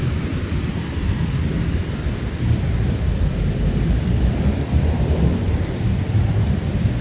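Steady low rumble of road traffic passing on a wet street, with a faint hiss of tyres on the wet road.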